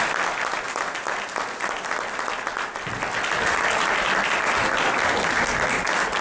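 Audience applauding, with a few sharp individual claps standing out; the applause grows denser about three and a half seconds in.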